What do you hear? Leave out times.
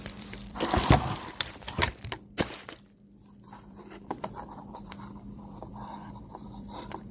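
Hands scraping and wiping peanut butter off an egg over a bowl, with knocks and rubbing from the phone being handled close to the microphone.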